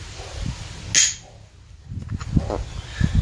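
Double-sided neodymium fishing magnet snapping against a steel claw hammer: two sharp metal clacks, about half a second in and again near the end, with low handling rumble in between as the magnet is worked along the hammer.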